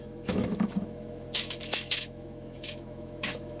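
Mesh drying trays of a food dehydrator being slid out and handled: a series of light clatters and clicks spaced about half a second to a second apart, over a steady low hum.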